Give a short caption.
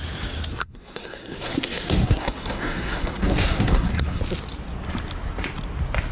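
Leafy shrubs and branches rustling, swishing and snapping as a person pushes through dense undergrowth, with crackling footsteps on dry twigs. The sound comes in irregular bursts of rustling and sharp cracks.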